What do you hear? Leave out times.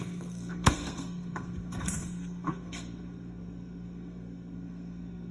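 A steady low hum runs throughout.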